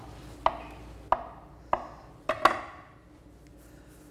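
Chef's knife cutting a roll of potato dough into small pieces on a wooden board: about six sharp knocks of the blade striking the board, roughly one every half second, stopping about three seconds in.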